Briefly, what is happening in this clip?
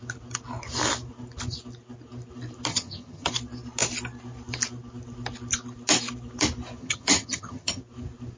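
Spoon and plate sounds while eating.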